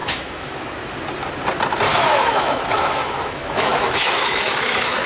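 Corded electric drill driving screws into a plastic washing-machine frame, its motor running in several short runs, the pitch rising and falling as it speeds up and slows.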